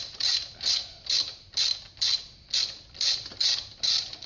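Socket ratchet on an extension ratcheting in short, quick back-and-forth strokes, about two and a half a second, as the 14 mm rear brake caliper bolt is worked loose.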